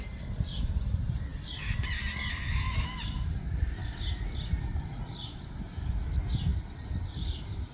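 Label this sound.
rooster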